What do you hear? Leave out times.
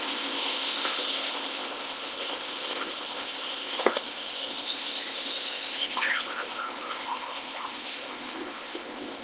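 Kitchen faucet running steadily into a stainless steel pot in the sink, filling it with water.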